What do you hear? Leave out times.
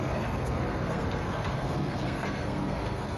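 Children's fairground train ride running round its small track: a steady rumble with irregular clicks and clacks from the wheels on the rails.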